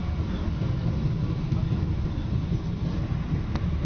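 Steady low rumble of an airliner's engines and rushing air heard inside the passenger cabin during the approach, flaps extended. A faint click near the end.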